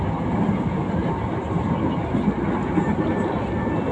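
Running noise of an LRT Line 1 light-rail train heard from inside the car as it travels along the elevated track: a steady low rumble of wheels on rail, with a few sharper knocks, one near the end.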